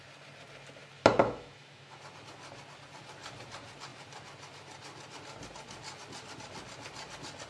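Non-stick frying pan shaken back and forth on a glass-ceramic hob with a potato omelette sliding in it, scraping in a quick steady rhythm. One loud knock sounds about a second in.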